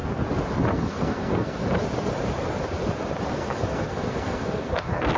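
Strong wind buffeting the microphone: a loud, continuous rumble, growing louder and harsher about four and a half seconds in.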